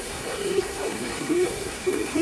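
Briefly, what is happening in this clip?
A faint, indistinct voice, murmuring or humming in short wavering stretches with no clear words, over steady tape hiss.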